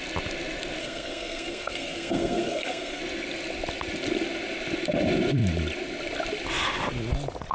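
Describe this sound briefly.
Underwater scuba sounds.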